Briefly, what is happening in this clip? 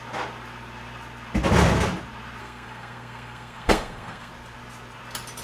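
Kitchen cupboard being opened and shut, with knocks and clatter.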